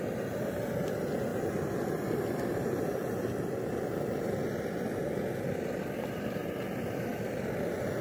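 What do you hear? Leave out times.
Portable pressure stove's burner running with a steady rushing noise under a pan of oil.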